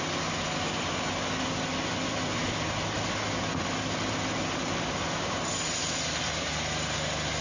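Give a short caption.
Sawmill machinery running as a steady mechanical noise.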